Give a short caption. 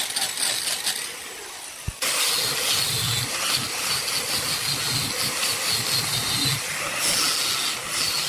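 Electric angle grinder with abrasive discs grinding and sanding a large turned wooden column: a hissing, scratchy scrape that rises and falls as the disc bites into the wood.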